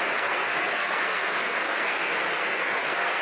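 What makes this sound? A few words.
applause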